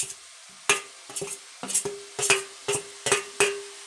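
A steel spoon stirring grated coconut into potatoes in a frying pan, knocking and scraping against the pan about eight times at an irregular pace, with a faint sizzle beneath.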